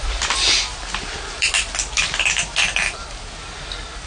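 Handling noise from a small ice-fishing rod and spinning reel: a soft rustle, then a run of short, sharp clicks and clatters about one and a half seconds in.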